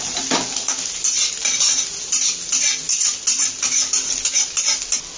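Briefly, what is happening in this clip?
A spatula scraping and clicking against a pan while stirring frying eggs and vegetables, with sizzling underneath.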